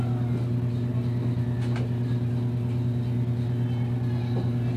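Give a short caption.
A steady low machine hum at an even level.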